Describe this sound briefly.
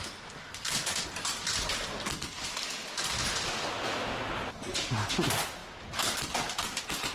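Airsoft gunfire in scattered shots and short bursts, with other players' voices shouting in the background.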